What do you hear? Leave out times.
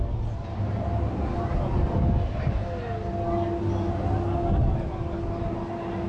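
Spinning balloon-gondola amusement ride in motion: a steady machine hum from the ride that fades in and out as it turns, over a low rush of wind and motion noise, with a few knocks from the gondola.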